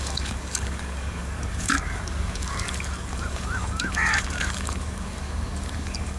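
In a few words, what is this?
clay pot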